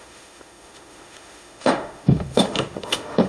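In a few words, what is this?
seat belt retractor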